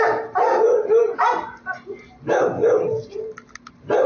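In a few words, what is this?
dog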